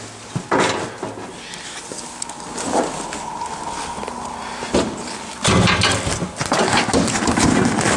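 Hard splint boards being slid and knocked back into an ambulance's storage compartment. It is a run of clattering knocks, with a sharp one at the start and another about half a second in, a few light knocks in a quieter middle, and busier rattling from about five and a half seconds in.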